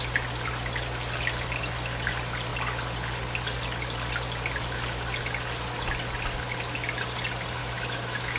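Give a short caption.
Aquarium water trickling and fizzing steadily with fine crackles of tiny bubbles, over a low steady hum.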